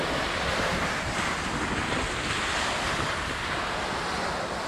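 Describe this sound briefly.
Small waves breaking and washing up onto a sandy beach, mixed with wind buffeting the microphone.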